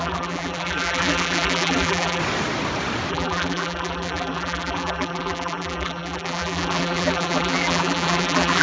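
Ocean surf washing and breaking in a steady rush, swelling louder about half a second in and again for the last few seconds.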